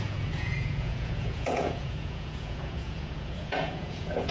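Metal screwdriver clicking and scraping against screws and metal parts inside an electric fan's motor housing: one sharp click about a third of the way in, then three more close together near the end.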